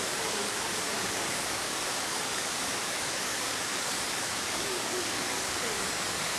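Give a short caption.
Small waterfall: thin streams of water falling down a rock face and splashing, a steady, even rush. Faint voices can be heard behind it now and then.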